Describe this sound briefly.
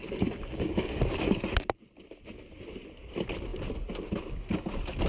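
Irregular knocks, bumps and clicks on a small boat's deck and hull as someone moves about and handles gear.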